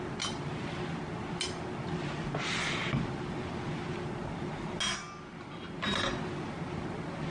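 Stainless steel wire egg slicer clicking and clinking as boiled eggs are sliced and handled on a wooden board. There is a short scrape about three seconds in, and the sharpest clicks come about five and six seconds in, over a faint steady hum.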